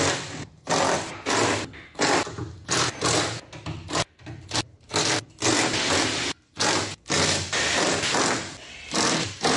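Cordless impact wrench hammering in a dozen or so short bursts, spinning bolts out of a Nissan Leaf battery pack's lid flange.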